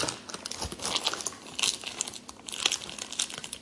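Thin plastic packaging crinkling as hands unwrap a chainsaw guide bar: irregular quick crackles and rustles.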